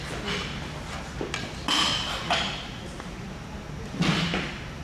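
A few sharp knocks echoing in a large gym hall, the loudest about four seconds in.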